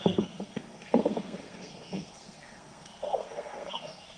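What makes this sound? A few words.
rumble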